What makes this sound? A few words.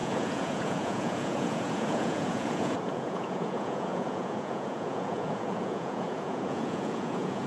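river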